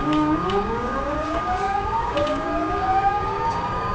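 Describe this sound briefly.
Onboard a JR East 209 series 3000-subseries electric train's motor car as it pulls away: the GTO-thyristor VVVF inverter and traction motors whine.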